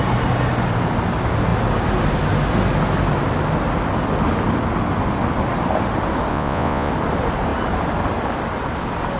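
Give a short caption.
City street traffic: cars and vans passing through an intersection, a steady wash of engine and tyre noise.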